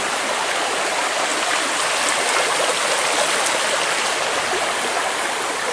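Steady rushing of a small creek's flowing water.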